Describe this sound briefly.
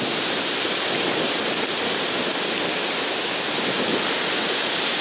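Steady rush of ocean surf on the beach, an even hiss with no breaks, with a few faint clicks.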